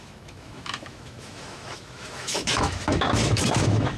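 A leather motorcycle race suit being handled and turned over on a stand: a brief burst of leather rustling and knocking in the second half.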